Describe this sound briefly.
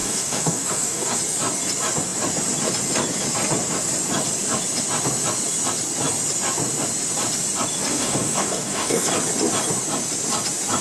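Cab of the 1901-built Pennsylvania Railroad 0-6-0 steam switcher No. 643 under way: a steady hiss of steam with constant irregular rattling and clanking of the cab and running gear.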